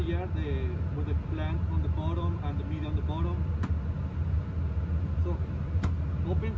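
Steady low hum of a fan or blower, with a voice in the background. Two sharp clicks, about three and a half and five and a half seconds in, come from glass jars and lids being handled.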